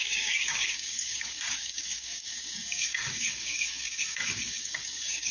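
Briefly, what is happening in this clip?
Chopped onions sizzling as they fry in an aluminium saucepan, stirred by hand, with scattered light scrapes and taps of the stirring utensil against the pan over the steady sizzle.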